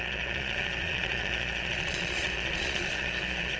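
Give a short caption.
Racing car engines idling steadily, heard from an open cockpit.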